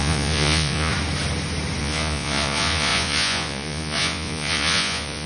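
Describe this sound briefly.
Pressure washer spraying water onto a motorcycle in several spurts, over the steady hum of the washer's motor and pump.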